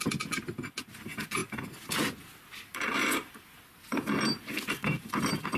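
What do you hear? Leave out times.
Steel workpieces handled on a wooden workbench: a square steel tube and a shock absorber rod knocking and clinking against each other and the bench again and again. The metal rings at times.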